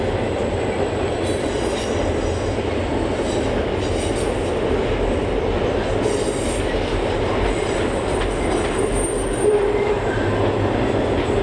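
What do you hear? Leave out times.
Container wagons of a long freight train rolling steadily across a steel girder bridge overhead: a continuous rumble of wheels on rail.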